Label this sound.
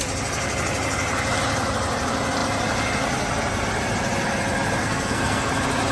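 truck engine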